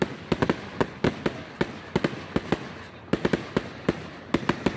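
Aerial fireworks going off: a rapid, irregular run of sharp cracks and bangs, several a second, with a short lull about halfway through.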